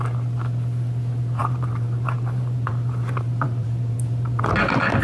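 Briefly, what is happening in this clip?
Small rubber RC crawler tire being handled: faint clicks and rubs as it is turned in the hands.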